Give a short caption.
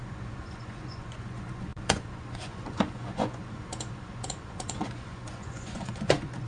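Acer C7 Chromebook keyboard being typed on as a password is entered: a scatter of irregular key clicks, with a few louder keystrokes. A steady low hum runs underneath.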